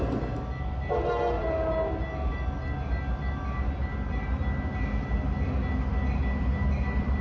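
Train rumbling along with a steady low drone. About half a second in, a multi-note locomotive air horn sounds one short blast, over a thin steady high whine.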